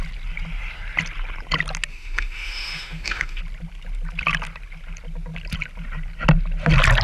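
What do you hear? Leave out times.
Small waves slapping and splashing against a camera held at the water's surface, in uneven sloshes and knocks.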